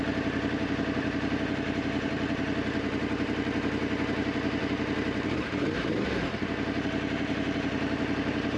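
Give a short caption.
2023 Yamaha MT-10's crossplane inline-four engine, revving in a series of quick blips whose pitch rises and falls, between stretches of steady running.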